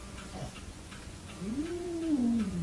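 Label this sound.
cat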